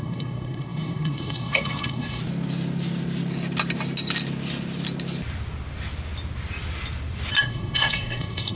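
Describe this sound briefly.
Light metallic clinks and clicks of an open-end spanner working the bolts of a bicycle handlebar stem clamp.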